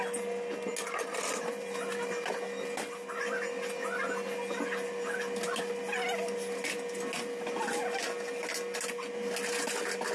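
Scattered, irregular clicks and knocks of dishes and kitchen items being handled at a counter, over a steady low electrical hum.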